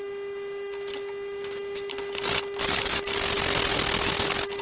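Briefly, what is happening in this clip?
Wooden model-aircraft tail parts being sanded by hand.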